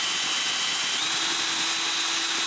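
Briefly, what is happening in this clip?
Power drill boring a hole through wood with a spade bit.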